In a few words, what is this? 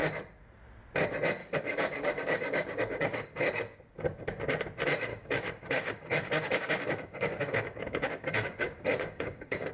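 file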